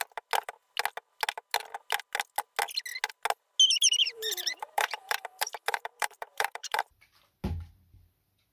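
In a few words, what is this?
ticking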